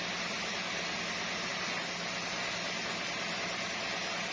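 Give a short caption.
Large sawmill log band saw running steadily: a constant mechanical drone with a low hum under it and no change in pace.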